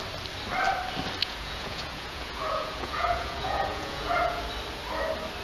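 A dog barking in short repeated yips, the calls coming more often in the second half.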